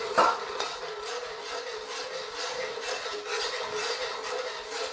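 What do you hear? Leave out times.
Metal wok spatula scraping and stirring around the bottom of a black steel wok in repeated rasping strokes, working sugar into a thick curry sauce.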